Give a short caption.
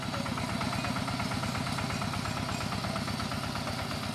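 Single-cylinder diesel engine of a two-wheel walking tractor running with an even, regular pulse.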